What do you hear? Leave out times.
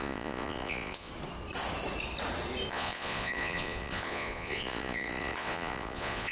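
Badminton rally in a sports hall.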